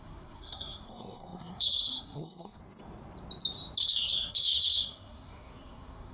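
A songbird singing a quick series of high notes for about four seconds, starting about half a second in, over faint outdoor background noise.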